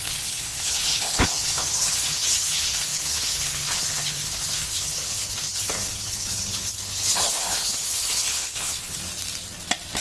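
Pomfret steaks sizzling steadily in oil on a cast-iron dosa tawa, cooked through, with a few sharp metal clicks as a steel spatula lifts the pieces onto a steel plate.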